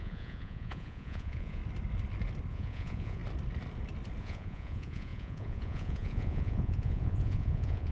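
Wind rumbling on the microphone of a moving rider, growing louder late on, with scattered sharp ticks.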